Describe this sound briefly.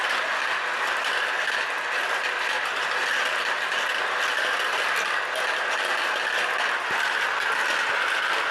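Dozens of marbles rolling and spinning around the plastic funnel bowls of a toy marble run. They make a dense, continuous clatter of many small clicks as they knock together and drop from bowl to bowl.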